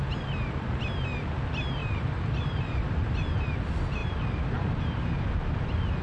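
A bird calling a short note over and over, about nine times at roughly one every three-quarters of a second, each note a quick rise and a falling slide, growing fainter toward the end, over a steady low rumble.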